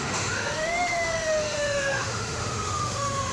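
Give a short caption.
Sirens on antique fire trucks winding up and slowly falling away, several at once at different pitches, over the low running of the trucks' engines.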